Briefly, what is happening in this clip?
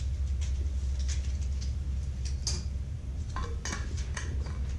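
A steady low rumble of room noise.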